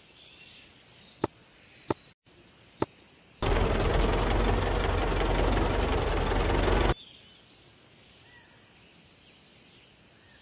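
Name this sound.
tractor engine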